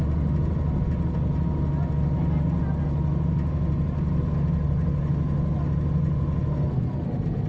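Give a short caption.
MAN compressed-natural-gas city bus engine heard from inside the bus, running at a steady low drone with a faint steady whine above it.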